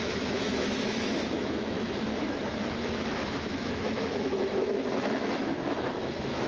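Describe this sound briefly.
Loaded coal hopper cars rolling past in a steady rumble, with the clickety-clack of wheels over rail joints.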